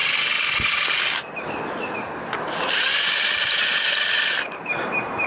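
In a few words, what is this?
drill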